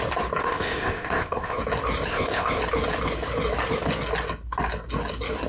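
Wire whisk beating pancake batter in a bowl: a steady run of quick clicks and scrapes as the wires hit the bowl, with a brief break about three-quarters of the way through.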